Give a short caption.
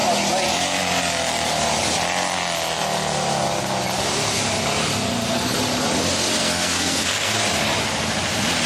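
Racing sidecar outfits' engines at full throttle, the pitch climbing through each gear and dropping at every shift and at braking as the machines go past, over and over.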